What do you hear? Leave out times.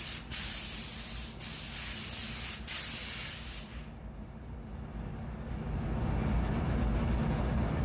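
Gravity-feed paint spray gun spraying red paint in bursts of hiss as the trigger is pulled and released again and again.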